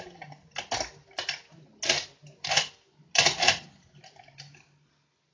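Metal lock-picking tools clinking and clattering, handled in the hand and knocked against a lever sash lock held in a vice. The clicks are irregular and fade out near the end.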